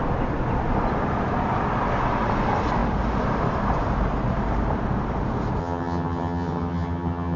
Harbord St At St George St, Toronto, ON, Canada - Quiet Intersection; No Students
This is normally a very busy intersection, with University of Toronto students walking past constantly, but today there was no one out, just birds, a few cars, and a walk audio signal that never stopped. (Recorded on Zoom H5.)